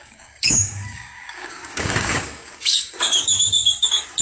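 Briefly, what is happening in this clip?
Caged pet lovebirds and a cockatiel giving loud, sharp, high chirps in separate bursts.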